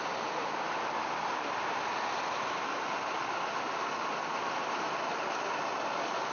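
Steady rushing noise of heavy rain and floodwater, with no distinct engine note.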